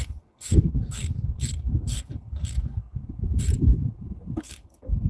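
Hand ratchet clicking in short back-strokes, about two a second with a pause near the middle, as a 10 mm battery terminal nut is tightened on a lawn tractor.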